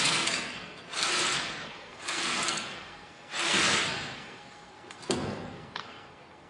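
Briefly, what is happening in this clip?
A theatre's main stage curtain being hauled closed by hand on its rope and pulleys.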